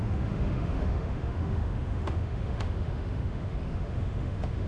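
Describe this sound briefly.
Yamaha Grand Filano Hybrid scooter ridden slowly in traffic: a steady low rumble of the scooter and wind on the microphone.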